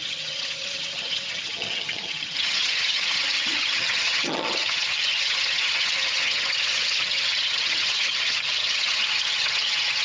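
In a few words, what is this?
frying food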